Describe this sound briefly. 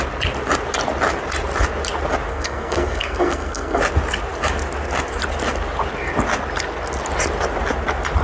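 Close-up mouth sounds of a person eating rice and curry by hand.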